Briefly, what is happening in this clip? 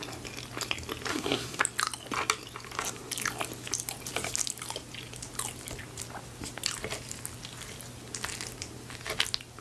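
Close-miked chewing of a mouthful of chili cheese fries: a continuous run of small crackling clicks and mouth noises. A steady low hum runs underneath.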